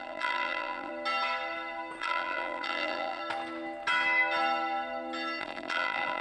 St. Peter and Paul Roman Catholic Church (Rooma Katoliku Kirik), bells, workers lay cobblestones, church door